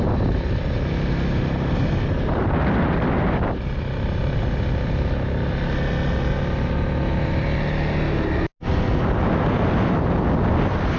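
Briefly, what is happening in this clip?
Motorcycle engine running under way, its pitch rising and falling with the throttle, under heavy wind noise on the microphone.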